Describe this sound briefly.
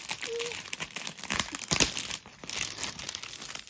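Metallic foil gift wrap crinkling and crackling as hands pull it away from a boxed present.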